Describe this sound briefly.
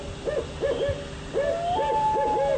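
Owl hooting: three bouts of short hoots.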